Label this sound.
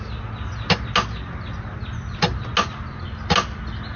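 car starter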